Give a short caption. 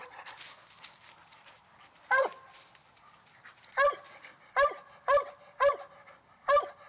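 Coon hound in training barking up a tree at a caged raccoon hung in the branches. It gives about eleven short, sharp barks, some in quick runs of three or four and some alone: the dog is treeing.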